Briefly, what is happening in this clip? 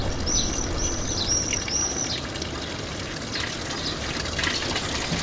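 Water pouring into a plastic bottle.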